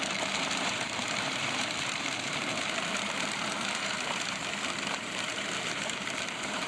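Food processor motor running steadily at full speed, chopping a dry coconut mixture, then switched off abruptly near the end.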